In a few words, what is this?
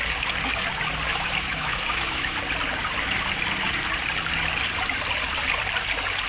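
trickling water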